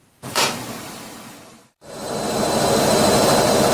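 A sharp click about half a second in as the button is pushed, then from about two seconds a washing machine starting up, its running noise growing steadily louder.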